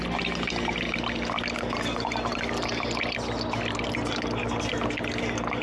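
Brewed coffee dripping and trickling from a GSI Ultralight Java Drip mesh cone filter into a metal camp mug, a quick irregular patter of drops.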